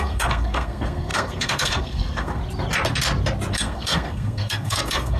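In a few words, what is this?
wrench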